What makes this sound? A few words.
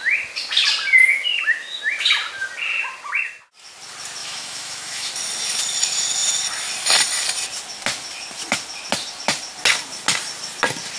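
birds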